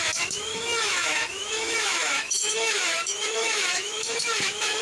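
Hand metalwork on steel flat bar: a squeal that rises and falls in pitch about every 0.7 s, with a few sharp hammer knocks on the steel.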